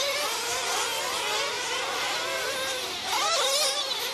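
Several 1/8-scale nitro RC truggy engines screaming together, their pitch rising and falling as the trucks accelerate and lift off around the dirt track, with a sharp rev-up about three seconds in.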